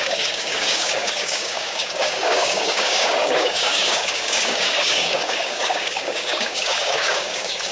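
Shallow water splashing and trickling around an elephant calf's feet as it steps in the muddy edge of a waterhole, an irregular wet sloshing with many small clicks.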